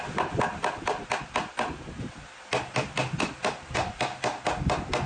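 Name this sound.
hammer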